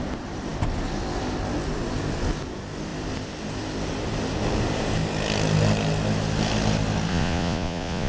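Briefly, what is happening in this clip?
Road traffic noise.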